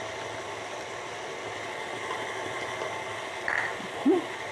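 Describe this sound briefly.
KitchenAid Artisan stand mixer running steadily, its beater creaming butter, sugar and eggs in a steel bowl.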